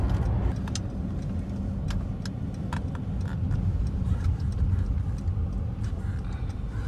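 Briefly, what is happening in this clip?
A car driving, heard from inside the cabin.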